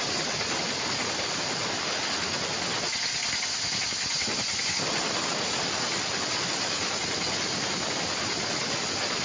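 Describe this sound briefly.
Sawmill band saw running and sawing mahogany timber, a steady high whine over a loud rushing cutting noise.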